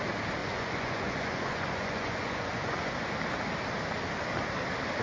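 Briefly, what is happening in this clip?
Fast mountain stream rushing over rocks.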